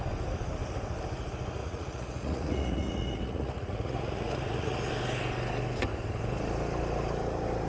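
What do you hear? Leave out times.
City street traffic: motor vehicle engines running steadily.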